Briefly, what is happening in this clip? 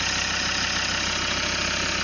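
Land Rover Discovery 2's Td5 five-cylinder turbodiesel idling evenly with no misfire on its new injector loom.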